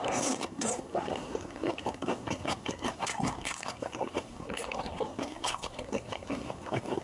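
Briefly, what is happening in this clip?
Wet, close-miked chewing of marinated raw shrimp in chili sauce: a dense run of smacking and crunching bites.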